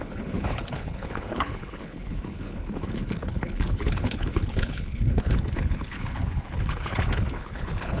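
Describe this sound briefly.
Mountain bike riding fast down a dirt forest trail: a steady rumble of tyres and wind on the microphone, with the bike rattling and clattering over bumps and roots all the way through.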